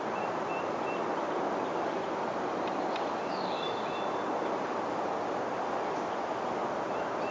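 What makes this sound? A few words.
outdoor ambience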